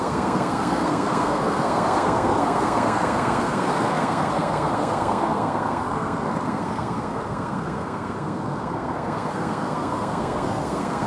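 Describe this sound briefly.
Steady outdoor wind noise over water.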